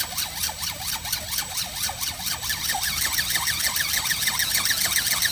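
Flapping-wing robot (ornithopter) running: its outrunner motor and flapping gearbox drive the wings, giving a fast, even beating rhythm with a motor whine that climbs a little in pitch about halfway through. It stops abruptly just before the end.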